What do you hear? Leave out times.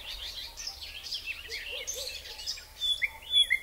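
Dawn chorus of many songbirds singing and chirping over one another.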